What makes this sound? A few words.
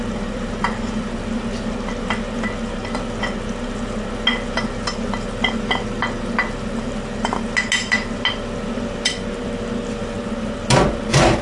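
spoon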